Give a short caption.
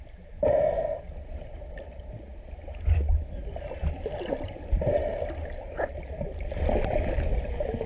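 Underwater sound on a submerged camera: a low water rumble and gurgling.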